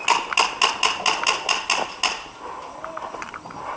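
Airsoft gun fired in quick single shots, about nine sharp cracks in just over two seconds, each with a brief ring.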